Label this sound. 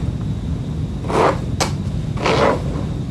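hair rustling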